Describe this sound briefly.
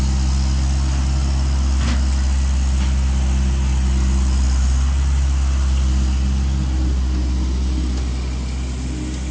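Bobcat S175 skid steer loader's diesel engine running as the machine works.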